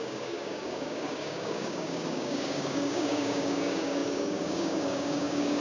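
Late Model stock car engines running at racing speed. The sound grows louder about halfway through and settles into one steady, held drone.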